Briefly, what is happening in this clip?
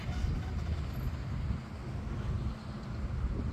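Steady low rumble of wind buffeting the microphone.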